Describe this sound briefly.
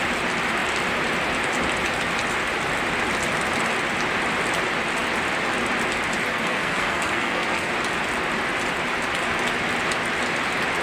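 Steady rain falling, an even hiss with scattered light drop ticks.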